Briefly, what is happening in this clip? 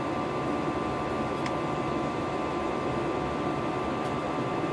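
Steady cabin noise of an Airbus A321-211 in climb, heard from a window seat by the wing: its CFM56-5B turbofan engines run with an even rush of air and a few steady whining tones, unchanging throughout.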